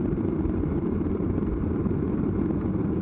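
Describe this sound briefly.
Steady low rumble inside a jet airliner's cabin as it taxis after landing, the engines running at taxi power.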